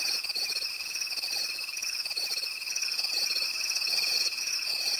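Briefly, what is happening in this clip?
A continuous chorus of calling animals such as frogs or insects. It has a steady thin high tone and, above it, a shimmering band that pulses rapidly, with faint low regular pulses underneath.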